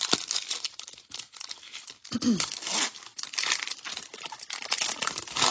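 Foil wrapper of an Upper Deck hockey card pack crinkling and tearing as it is handled and ripped open by hand, a busy run of crackles and sharp ticks.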